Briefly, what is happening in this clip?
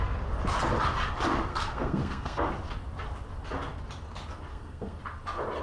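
Irregular knocks, scuffs and rustling of footsteps and gear as a player moves through a building, over a steady low rumble of handling noise on a body-worn camera.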